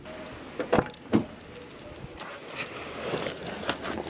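Keys jangling with a few sharp clicks about a second in, as a car door's handle and latch are worked.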